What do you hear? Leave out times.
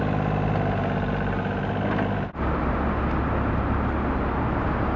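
Heavy-equipment diesel engines running, in abrupt edited cuts.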